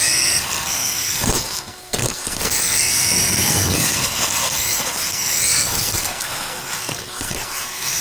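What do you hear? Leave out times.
Onboard sound of an Xray XB2 2WD electric off-road RC buggy with a 13.5-turn stock brushless motor: a high motor and gear whine that rises and falls with throttle as it laps. Several sharp knocks come from bumps and landings.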